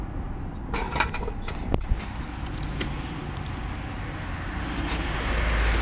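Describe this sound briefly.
Road traffic running steadily.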